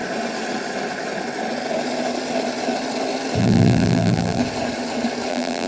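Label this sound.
food processor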